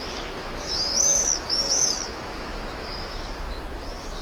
Sound effects > Animals
250710 20h16 Esperaza - Focusing on birds MKE600
Subject : Recording birds from Av. René Cassin in Esperaza. Sennheiser MKE600 with stock windcover P48, no filter. Weather : Processing : Trimmed in Audacity.